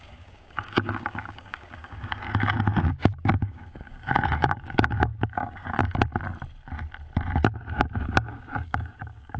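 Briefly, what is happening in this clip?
Muffled water sloshing and bubbling heard through an action camera's underwater housing just below the ice at a dive hole.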